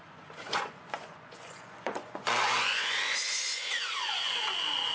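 Ryobi miter saw cutting a wooden block. First come a few knocks of wood being handled. About two and a half seconds in, the motor starts with a rising whine, its pitch drops as the blade goes down into the wood, and it then holds a steady high whine.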